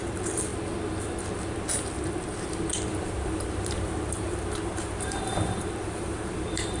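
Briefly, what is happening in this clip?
Close-up eating sounds: biting into raw onion rings and chewing chicken leg curry with rice, with many short wet mouth clicks and smacks over a steady low hum. One louder knock comes late on.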